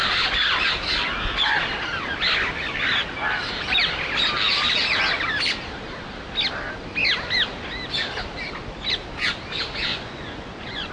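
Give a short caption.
Birds chirping and calling in a busy chorus of many short, quick notes, thinning out now and then.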